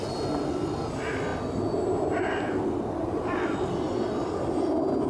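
Electric motor and propeller of a Hobby King Slow Stick model airplane flying overhead, a steady drone that swells a little about four and a half seconds in. Three short, higher chirp-like sounds come about a second apart.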